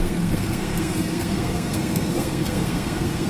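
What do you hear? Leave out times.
Kitchen utensils knocking and clinking against a glass baking dish while minced lamb filling is spread, over a steady low hum.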